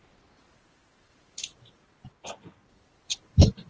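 A few faint, separate computer mouse clicks, about four of them spread over the last two and a half seconds. The loudest comes near the end and has a dull knock to it.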